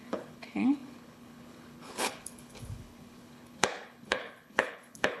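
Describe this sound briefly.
Kitchen knife cutting soft, ripe papaya on a cutting board: a few scattered taps and scrapes.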